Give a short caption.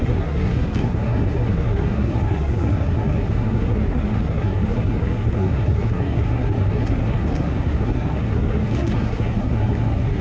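Steady drone of a John Deere 9620R tractor engine under load, driving the grain cart's unload auger at half speed to unload barley, heard from inside the cab.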